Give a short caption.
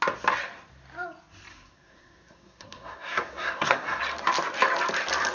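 A spatula scraping puree out of a glass bowl.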